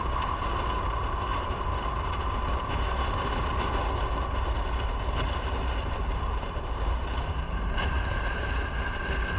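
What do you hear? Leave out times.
Motorcycle riding at a steady speed, its engine running under heavy wind noise on the microphone.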